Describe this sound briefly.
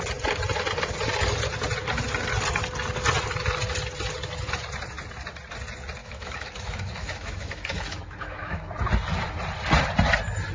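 Belt-type optical color sorter running on almond kernels: a steady machine hum with a constant tone, overlaid by a dense, continuous patter of small clicks.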